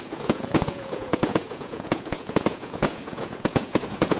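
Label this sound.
fireworks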